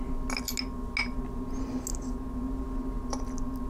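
Needle-nose pliers picking small metal charms and rings out of a bowl of liquid, making a few light, scattered clicks and clinks, the sharpest about a second in.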